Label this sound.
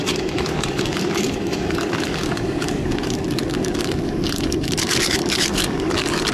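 rustling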